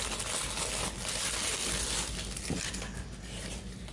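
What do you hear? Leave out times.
Clear plastic bag crinkling as it is pulled open and handled.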